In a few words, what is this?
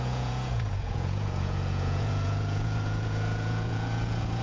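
motorcycle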